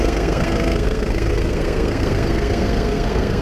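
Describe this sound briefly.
Kart engine running hard, heard from the driver's seat, its pitch rising and falling with the throttle through the corners over a dense low rumble.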